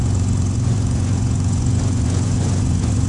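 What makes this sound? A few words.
motorcycle engine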